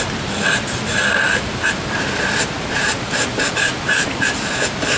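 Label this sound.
blending stump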